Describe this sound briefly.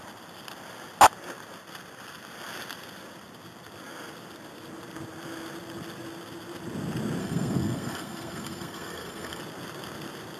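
Wind rushing over the microphone and wheels rolling over a leaf-covered trail during a ride, with a faint steady hum.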